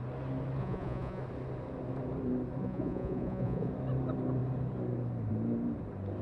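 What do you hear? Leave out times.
Off-road 4x4's engine pulling hard as it drives through a muddy water crossing.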